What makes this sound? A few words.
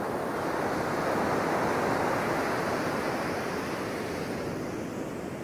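wind and waves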